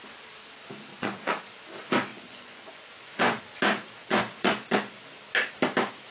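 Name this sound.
hammer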